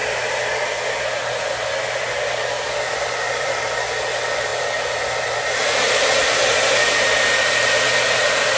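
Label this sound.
hair dryer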